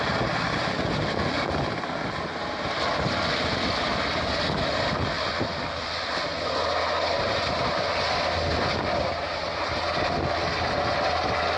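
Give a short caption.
Large search-and-rescue helicopter running close by as it comes in and hovers low over the slope, rotor chop and turbine whine together.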